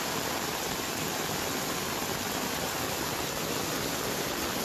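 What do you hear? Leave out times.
Heavy rain falling steadily on ground and foliage, with floodwater running over the soil.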